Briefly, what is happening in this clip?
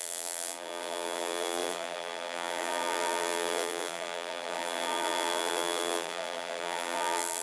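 CNC bevel gear cutting machine milling the teeth of a spiral bevel gear.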